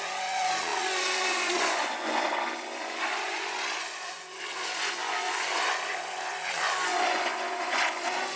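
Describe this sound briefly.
Goblin 570 electric RC helicopter flying aerobatics: its motor and rotor whine rises and falls in pitch as it manoeuvres and passes.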